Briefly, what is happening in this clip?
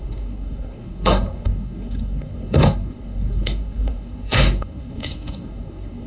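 Plastic model kit parts clicking together as a Gundam model's leg is pressed onto its hip joint.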